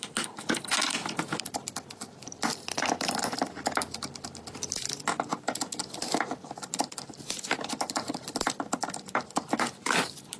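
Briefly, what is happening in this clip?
Wooden pieces being handled and fitted together on a workbench: scattered light clicks, taps and scrapes of wood on wood, with pauses between them.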